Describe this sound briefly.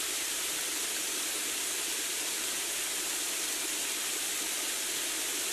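Small waterfall falling down a rock face into a rocky pool: a steady, even rush of water, mostly a high hiss.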